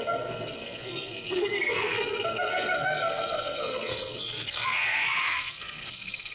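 Overlapping animal-like calls and chirps, with a louder burst about four and a half seconds in.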